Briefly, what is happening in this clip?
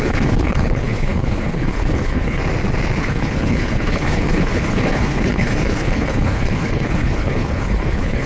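Wind rushing over the onboard microphone of an AXN Floater RC plane.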